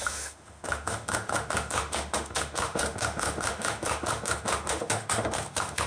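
A wire coil whisk beating a thick egg and flour paste in a stainless steel bowl. From about half a second in it makes a fast, even clicking of metal against the bowl, about six or seven strokes a second.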